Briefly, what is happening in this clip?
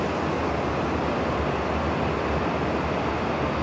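Sea surf breaking at a distance, heard as a steady, unbroken wash with no single wave standing out.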